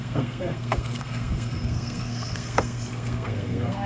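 A steady low machine hum, with faint voices in the background and a few light clicks.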